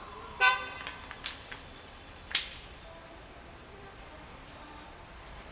Walker St, New York, NY, USA - Kids playing with bang snaps in Chinatown, NY
A group of kids throwing bang snaps in the street celebrating Year of the Dog.
Street sounds in Chinatown, NYC.
Zoom H6